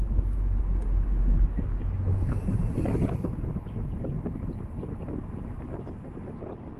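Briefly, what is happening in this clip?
Moving car with wind on the microphone.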